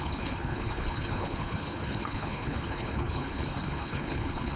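Steady background hiss with a low hum, and a single faint click nearly two and a half seconds in.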